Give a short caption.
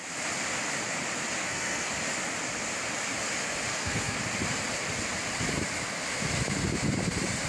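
Waterfall rushing.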